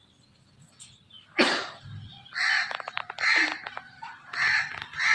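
Crows cawing: a run of about five short, harsh caws starting about one and a half seconds in, the first one the loudest.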